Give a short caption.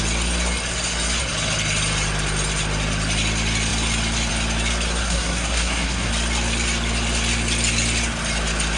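Fendt 308 LSA tractor's four-cylinder diesel engine running steadily under load while pulling a meadow harrow, heard from inside the cab.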